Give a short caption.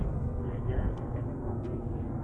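A steady low rumble.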